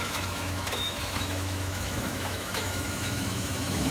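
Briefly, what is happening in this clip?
Small electric motors of toy conveyor belts humming steadily, with sand and small rock lumps sliding and rattling down the belts and chutes.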